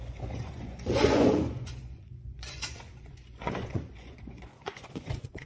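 Headlight parts being handled and set down on a concrete floor: a short clatter about a second in, then scattered light clicks and knocks.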